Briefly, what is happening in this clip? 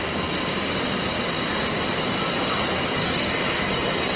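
Yellow on-track maintenance train, a tamper, running past along the platform: a steady train rumble with a high whine of several tones held above it the whole way.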